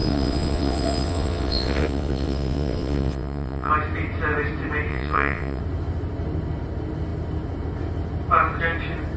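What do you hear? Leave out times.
Steady low rumble inside a Great Western Railway diesel multiple unit carriage.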